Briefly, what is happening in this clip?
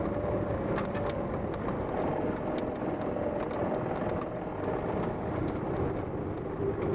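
Cessna 172's piston engine and propeller running, heard inside the cockpit along with rushing air and rolling noise as the plane travels down the runway after landing.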